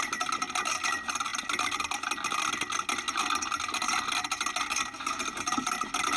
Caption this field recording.
flagstaff, contact mic recording, the city, the country & me: november 25, 2012